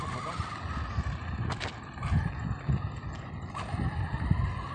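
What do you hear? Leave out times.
WLtoys 12428 RC buggy's electric motor and gears whining as it accelerates away over asphalt.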